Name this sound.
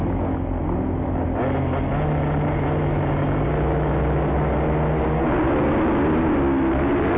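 dirt bike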